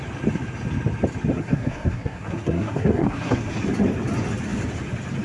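Tourist jeep driving uphill, its engine running under frequent irregular rattles and knocks from the body as it bounces along the road.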